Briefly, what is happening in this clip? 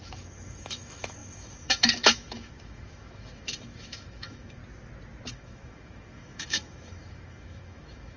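Scattered metallic clicks and clinks from hand tools and loose metal parts being handled on an aluminium radiator.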